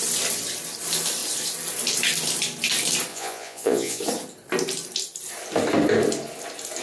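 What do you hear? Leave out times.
Water spraying from a handheld shower head into an empty bathtub, splashing on the tub floor and over a hand held in the stream. The rush swells and dips in loudness as the spray is moved about.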